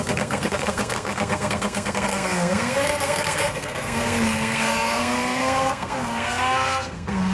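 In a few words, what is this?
race car engine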